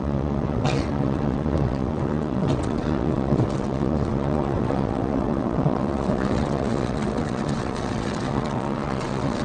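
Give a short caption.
Interior running noise of the Sonic limited express tilting train at speed: a steady, loud rumble of wheels on rail.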